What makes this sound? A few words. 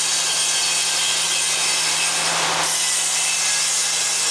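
CNC router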